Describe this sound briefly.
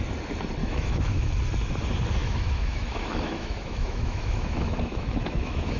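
Mountain bike riding down a trail: a steady low rush of wind on the microphone over tyre noise, with the odd knock and rattle from the bike over bumps.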